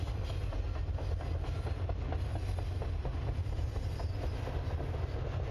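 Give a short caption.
Double-stack intermodal container well cars of a long freight train rolling past.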